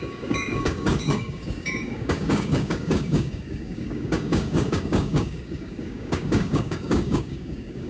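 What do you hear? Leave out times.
Amtrak Pacific Surfliner double-deck passenger train passing close by, its wheels clattering in a repeated rhythm over the rail joints, with the Siemens Charger locomotive pushing at the rear.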